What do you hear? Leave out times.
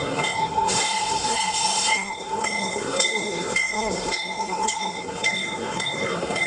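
Diesel locomotive pulling passenger cars slowly past at close range.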